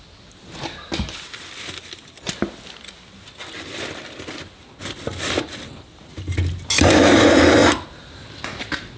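Split wood and kindling being set into a cast-iron wood stove's firebox, with light knocks and rustling. About six and a half seconds in, a handheld propane torch hisses loudly for about a second as it lights the fire.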